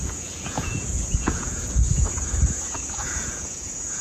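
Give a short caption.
A hiker's footsteps on a mountain path.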